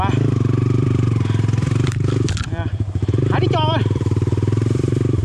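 Dirt bike engine running at low revs, a steady rapid pulsing, as the bike moves slowly along a narrow trail; it eases off briefly about halfway through and again near the end.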